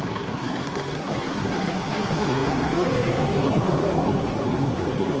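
Steady engine noise of a passing motor vehicle, growing louder about halfway through and easing off again near the end.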